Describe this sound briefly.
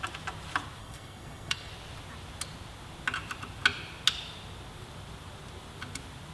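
Scattered light metallic clicks and ticks of hand tools as the small fasteners of a carbon-fibre heel guard are run down and torqued, over a low steady hum.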